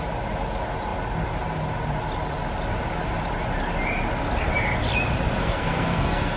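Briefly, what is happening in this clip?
Low vehicle rumble that slowly grows louder, with birds chirping briefly over it.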